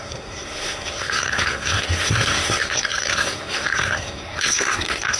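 A cat scrabbling at a toy mouse on the mesh floor of a fabric pop-up pen: rustling and scratching of fabric with small clicks. It comes in uneven bursts, loudest about four and a half seconds in.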